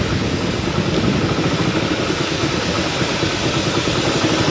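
A motor scooter's small engine running steadily, heard from the rider's seat, with an even rush of road and air noise.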